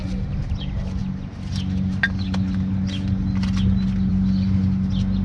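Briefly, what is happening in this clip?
Small metallic clicks and clinks of brake pad springs and clips being worked by hand into a 2012 Toyota Camry's caliper bracket.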